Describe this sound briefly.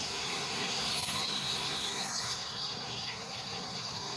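Large circular saw running and cutting wooden boards, with a steady machine noise under it. A high whine sinks and rises several times.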